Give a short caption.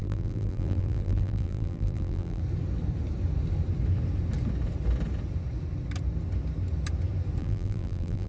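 Nissan March (Micra) driving, heard from the dashcam: a steady low rumble of road and engine noise, with a few scattered sharp clicks.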